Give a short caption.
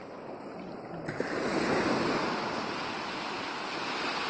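Small waves breaking and washing up over a sandy shore.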